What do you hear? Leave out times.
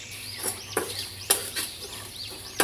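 Steel ladle clinking and scraping against a steel kadai and plate as thick burfi mixture is stirred and scooped out, with scattered sharp knocks. Birds chirp in short bursts in the background.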